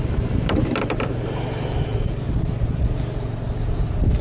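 A quick run of about four sharp clicks or knocks about a second in, over a low steady hum.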